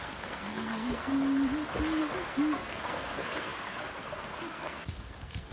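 Rushing water of a fast-flowing mountain stream, a steady hiss that cuts off abruptly about four and a half seconds in. A few low, steady hoot-like tones, stepping up and down in pitch, sound between about a half and two and a half seconds in.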